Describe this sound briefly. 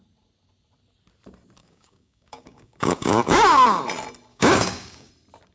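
Handheld power tool spinning bolts into the threaded holes of a powder-coated steel cross-member bar, chasing paint out of the threads.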